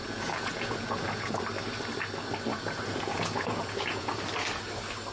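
Pot of thick brown stew cow foot simmering on the stove, bubbling with many small irregular pops, with a few light knocks as it is stirred with a wooden spoon.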